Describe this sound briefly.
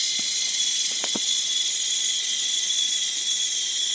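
Forest insect chorus: a steady, shrill, high-pitched trilling at several pitches at once.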